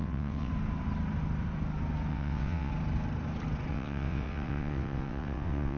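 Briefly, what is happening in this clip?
A steady low motor hum.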